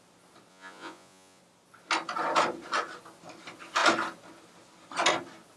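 Hands handling and turning over the clear, unpainted plastic body shell of a 1/10-scale RC pickup kit, the thin shell rubbing and knocking in a series of short scraping bursts, the loudest about two, four and five seconds in.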